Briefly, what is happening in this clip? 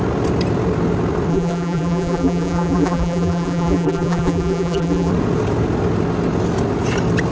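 Steady low mechanical rumble, with scattered small clicks and taps from wires and connectors being handled.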